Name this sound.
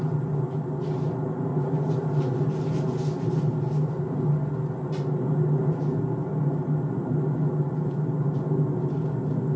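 car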